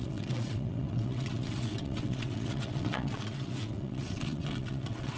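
Aluminium foil crinkling and crackling as a foil-wrapped rack of pork ribs is pulled open on a grill grate, over a steady low rumble.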